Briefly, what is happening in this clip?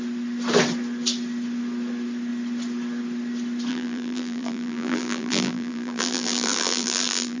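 Small handling sounds over a steady low hum.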